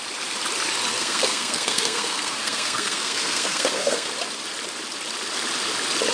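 Shallow stream rushing steadily over rocks and small ledges in low cascades.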